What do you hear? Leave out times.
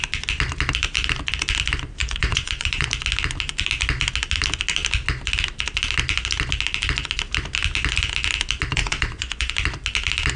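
Typing sound test of a FreeBird TKL mechanical keyboard with lubed and filmed Durock POM linear switches on a POM plate, an O-ring-mounted aluminium case and PBT keycaps. Fast continuous typing, a dense stream of keystrokes with a few brief pauses.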